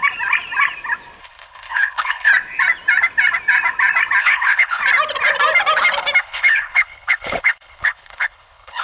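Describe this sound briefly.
Gould's wild turkeys calling: long runs of rapid, evenly spaced yelps and clucks.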